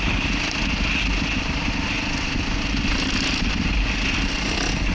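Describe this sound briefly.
Enduro dirt bike engine running steadily while riding over a rough dirt and gravel track, heard from an onboard camera, with scattered knocks from bumps.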